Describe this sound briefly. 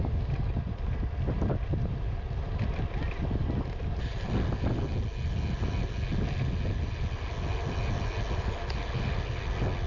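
Steady wind rush on the microphone of a handlebar-mounted camera on a moving road bike, a constant low rumble mixed with road noise.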